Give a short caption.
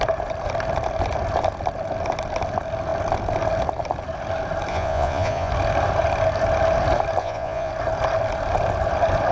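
Mountain bike riding a gravelly dirt track, a steady rumble of tyres on stones, frame rattle and wind on the camera.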